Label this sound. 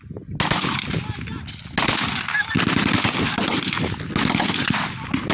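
gunfire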